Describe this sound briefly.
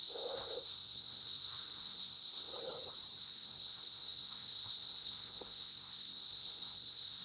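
A steady, high-pitched chorus of insects.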